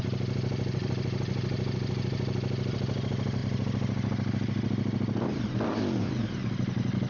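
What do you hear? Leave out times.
KTM 1290 Super Duke R's V-twin engine idling through an Akrapovic Evo exhaust with the baffle removed.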